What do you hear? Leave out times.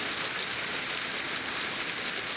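Hail pelting down on stone paving and a lawn: a dense, steady clatter of countless small impacts.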